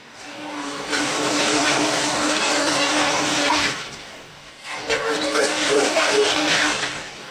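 Kitchen tap running in two spells of a few seconds each, the flow carrying a steady low pitched note.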